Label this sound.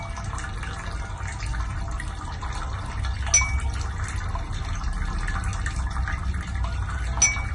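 water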